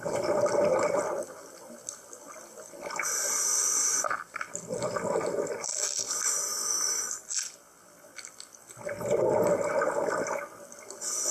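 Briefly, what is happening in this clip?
A scuba diver breathing through a regulator underwater. Rushes of exhaled bubbles alternate with the hiss of each inhalation, over several breaths.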